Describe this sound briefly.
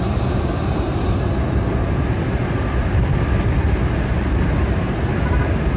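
Steady low rushing of Niagara Falls' cascading water, an even, unbroken wash of noise heaviest in the low rumble.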